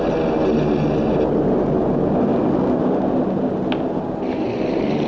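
Steady engine rumble of a military jeep driving, with a brief click about three and a half seconds in.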